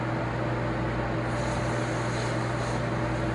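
Steady hum of a kitchen appliance fan, with a few low held tones, and a faint hiss for a second or so in the middle.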